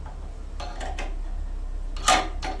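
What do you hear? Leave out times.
Metal hand tool clicking against the nuts and studs on the terminal board of an old transformer battery charger as they are undone: a few sharp metallic clicks, roughly in pairs.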